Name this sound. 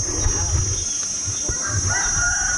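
rooster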